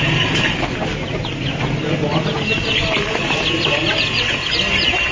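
Farmyard poultry calling: many short, high peeps repeating quickly, with a few lower clucking calls early on.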